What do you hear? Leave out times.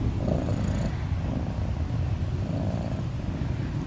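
Tabby cat purring steadily while being stroked, a low continuous rumble.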